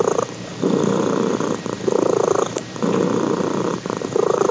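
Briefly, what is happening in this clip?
Calico cat purring in her sleep, a steady, rhythmic purr that pulses with each breath in and out.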